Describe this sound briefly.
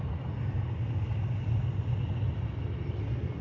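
BNSF double-stack intermodal train's well cars rolling past, a steady low rumble of steel wheels on the rails.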